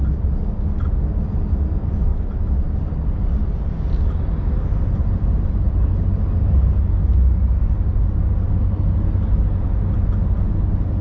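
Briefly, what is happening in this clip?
Scania V8 530S truck's 16-litre V8 diesel running steadily under way, a constant low drone with road noise, heard from the cab.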